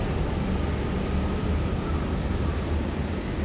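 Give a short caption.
A steady low rumble with a faint engine-like hum, like a vehicle motor running at a distance.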